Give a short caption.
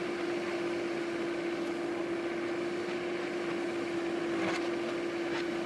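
JCB 3DX backhoe loader's diesel engine running at steady high revs while the backhoe arm digs.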